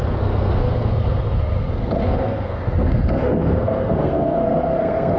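Yamaha 450 dirt bike's single-cylinder four-stroke engine running as the bike rides along a dirt road. The engine eases off briefly a little after halfway, then holds a steady pitch near the end.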